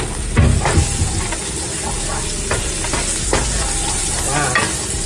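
Red onion and garlic sizzling steadily in vegetable oil in a frying pan as they sauté, with a handful of sharp knocks and clacks from stirring and handling the pan, the loudest about half a second in.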